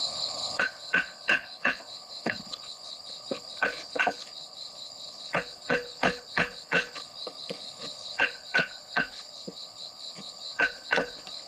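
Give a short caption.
Chisel being hammered into a bamboo pole to cut a hole.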